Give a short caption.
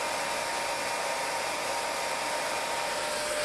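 Parlux 3500 hair dryer running continuously: a steady rush of blown air with a faint constant whine underneath.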